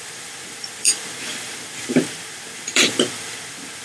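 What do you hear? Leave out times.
Computer mouse clicking.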